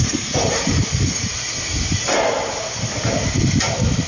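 Wind buffeting the phone's microphone, rumbling unevenly over a steady hiss, with two sharp knocks about two and a quarter and nearly four seconds in.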